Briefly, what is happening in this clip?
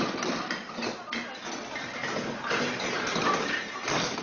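A pile of Christmas baubles rattling and clinking against one another and against the cardboard box as a child moves among them: a dense, continuous clatter made of many small clicks.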